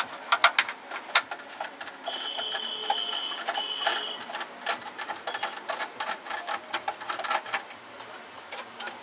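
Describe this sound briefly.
Irregular clicks, taps and metallic knocks of a screwdriver working on a Dell OptiPlex 755 desktop, loosening the CPU heatsink.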